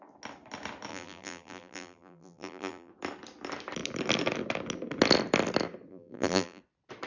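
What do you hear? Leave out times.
Several glass marbles rolling and clattering down the channels of a Cuboro beech-wood marble run, with rapid clicks as they knock against each other and the wooden blocks.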